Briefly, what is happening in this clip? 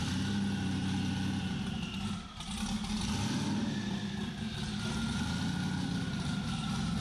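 Twin-turbo LSX 427 V8 of a C5 Corvette race car idling with a lumpy note, rising and falling with a few light revs, while a high whine wavers up and down above the engine.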